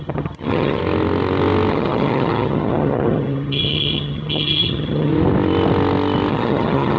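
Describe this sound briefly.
Motorcycle engine running and revving up and down through the gears.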